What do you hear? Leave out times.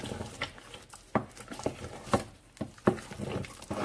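Wooden spoon knocking and scraping against a stainless steel saucepan as raw eggs are beaten into thick choux paste.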